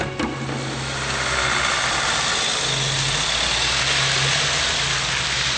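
Police vans' engines running steadily as the vans pull away. Two sharp knocks near the start, doors shutting.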